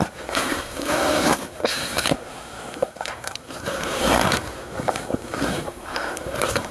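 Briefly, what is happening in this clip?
Camera handling noise as a young child grips and fumbles it: irregular rustling, scraping and knocking of hands and clothing against the microphone.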